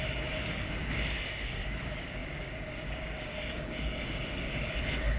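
Wind rushing over the microphone of a paraglider pilot's camera in flight: a steady rush with a low buffeting rumble that grows louder near the end, and a thin steady tone underneath.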